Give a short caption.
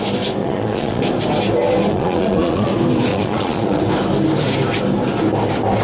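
Pencil scratching on paper in quick back-and-forth shading strokes, a continuous rubbing.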